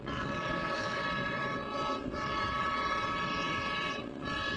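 Diesel locomotive horn of an approaching fuel tank train, sounding three long blasts with short breaks between them. The third blast runs on past the end.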